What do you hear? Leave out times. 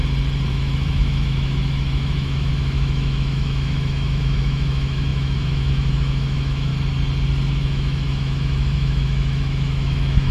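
Light helicopter in steady cruise heard from inside the cockpit.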